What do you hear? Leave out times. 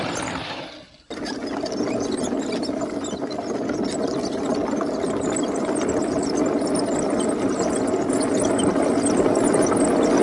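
Homebuilt wooden tank driving, its two NPC Black Max electric drive motors and wooden tracks running with a steady mechanical hum and rattle that grows louder.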